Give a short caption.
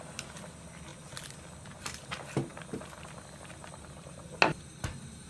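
Chopsticks clicking against a ceramic donabe clay pot as ingredients are added.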